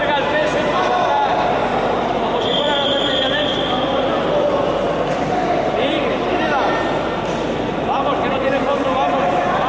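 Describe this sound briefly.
Voices in a sports hall, calling and talking over one another, with short high referee-whistle blasts.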